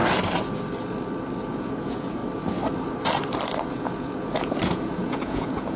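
Handling noise while unpacking: short crinkling rustles and light clicks of a small clear plastic bag and parts being handled, in three brief flurries, the loudest just after the start.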